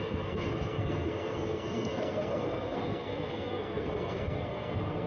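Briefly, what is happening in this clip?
Mumbai suburban local train heard from inside the carriage by the open door: steady running noise with a held whine.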